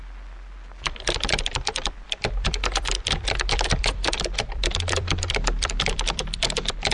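Computer keyboard typing: a fast, uneven run of keystrokes starting about a second in and stopping near the end.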